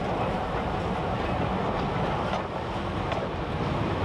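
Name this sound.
train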